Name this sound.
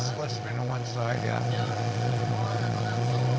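outboard motor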